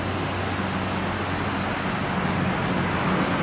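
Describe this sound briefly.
Boeing 777-300ER's GE90 jet engines through final approach, touchdown and landing roll: a steady jet rumble and whine.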